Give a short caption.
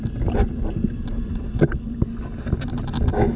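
Underwater sound picked up by a diver's camera: a low water rumble with scattered sharp clicks and knocks.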